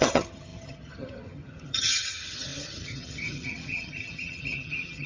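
A cricket chirping in an even pulsing trill, about five chirps a second, over a high hiss that comes in abruptly about two seconds in. A quick clatter of sharp knocks at the very start is the loudest thing.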